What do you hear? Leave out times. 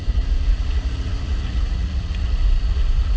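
Motorcycle under way, heard from a camera mounted on the bike: heavy wind rumble on the microphone with the engine note underneath.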